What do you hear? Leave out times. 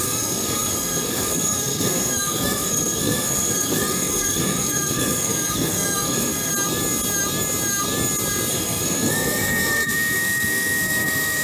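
Cheap electric router with its bit milling a slot into a cast-iron brake disc: a steady high whine over a rough cutting noise.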